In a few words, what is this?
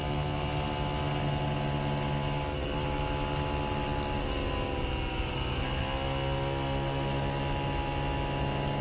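motorcycle engine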